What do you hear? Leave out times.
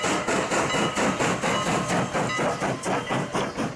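Canadian National 2-6-0 #89 steam locomotive blowing its whistle, a chord of several notes, in long blasts with brief breaks for a grade crossing, over a quick, even beat of exhaust chuffs as it works upgrade.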